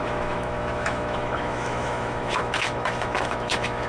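Playing cards being handled: a quick run of light card flicks and snaps in the second half, over a faint steady hum.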